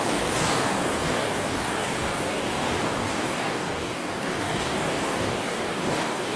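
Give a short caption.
Sea waves washing in among rocks on the shore.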